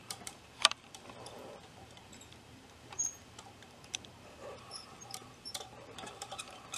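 Scattered faint clicks and light taps from handling a hand-spun gold-ring kinetic desk toy as its rings turn, with one sharper click about half a second in.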